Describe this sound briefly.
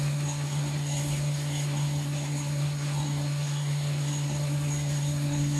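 Single-pass inkjet label printer and its conveyor belt running continuously: a steady low machine hum.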